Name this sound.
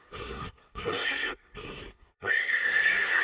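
animals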